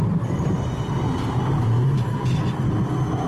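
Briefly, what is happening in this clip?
Siemens Combino tram running past, a low rumble of wheels on rail that grows louder and holds.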